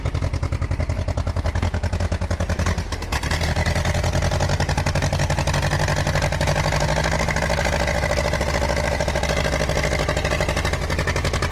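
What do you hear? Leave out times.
David Brown VIG1 aircraft tug's engine running steadily while the tug drives along.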